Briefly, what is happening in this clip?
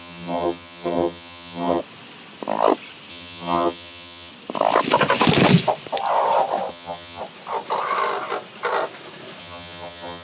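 Chicken clucking.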